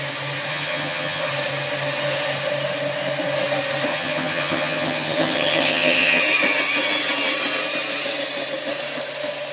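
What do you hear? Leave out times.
Small vertical bandsaw running and cutting through stainless steel exhaust tubing, with a steady motor hum under the rasp of the blade.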